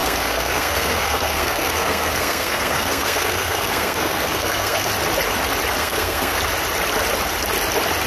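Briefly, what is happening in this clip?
A shallow, rocky creek flowing over and between stones, giving a steady, unbroken rushing and burbling of water.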